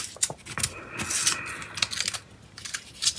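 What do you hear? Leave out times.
Small paper name labels being handled and set down on a playmat: faint, scattered rustling and light taps of paper.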